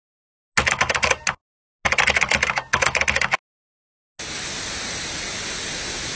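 Rapid typing on a laptop keyboard in three short runs of clicks, then a steady hiss of sand running through a glass hourglass, which cuts off suddenly at the end.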